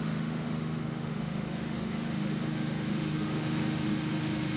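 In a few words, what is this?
lawn mower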